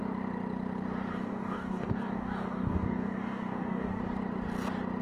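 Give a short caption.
Triumph Daytona 675's inline three-cylinder engine idling steadily, with a few light knocks.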